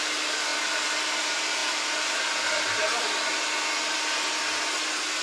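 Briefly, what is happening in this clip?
A steady mechanical whir, like a small motor or fan running, with a constant hum.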